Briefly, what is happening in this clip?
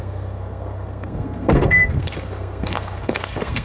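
Rear door of an SUV opened and gear handled beside it, with scattered clicks and knocks over a steady low hum.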